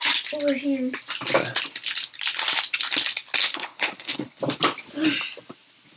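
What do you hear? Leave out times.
Foil trading-card pack wrappers crinkling and tearing, with cards being handled and shuffled.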